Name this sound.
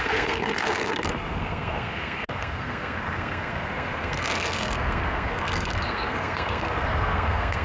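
coffee beans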